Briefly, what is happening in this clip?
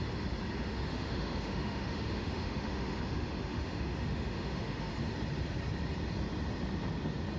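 A long rake of open-top freight wagons rolling past, a steady rumble and rattle of wheels on the rails, with a faint high ringing above it.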